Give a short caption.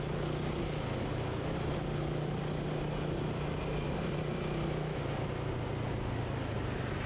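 Motorcycle engine running at a steady cruise, its hum shifting slightly in pitch a few times, under a continuous rush of wind and road noise.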